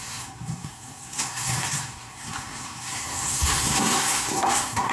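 Large cardboard box being handled and tipped up, with packing material rustling and spilling out. Irregular rustles build to a sharp knock about four and a half seconds in.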